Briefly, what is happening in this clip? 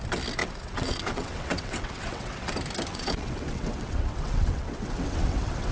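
Strong wind buffeting the microphone while under sail.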